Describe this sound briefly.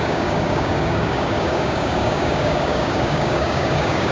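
Steady machinery noise of an EPE foam sheet extrusion line running, with its motors and blower going as foam sheet is produced.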